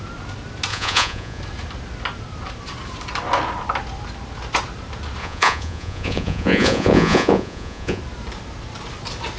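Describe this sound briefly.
A composite fuselage shell being flexed and worked out of its mold by hand: irregular sharp clicks, cracks and creaks as the part releases from the mold surface.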